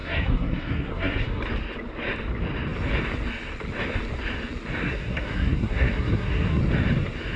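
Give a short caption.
Mountain bike ridden fast down a rough dirt trail: wind buffeting the camera microphone with a heavy rumble, over tyre noise and the bike clattering and knocking over bumps again and again.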